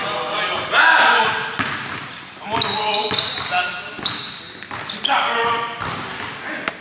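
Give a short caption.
Basketball bouncing on a hardwood gym floor during a pickup game, mixed with players' voices calling out, echoing in a large hall.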